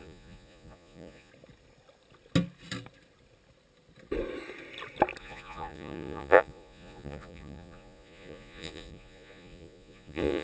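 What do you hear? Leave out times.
Muffled underwater sound of shallow surf: water surging and sloshing in irregular bursts, with several sharp knocks scattered through it.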